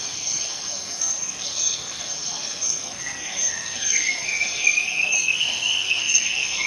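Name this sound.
sparrow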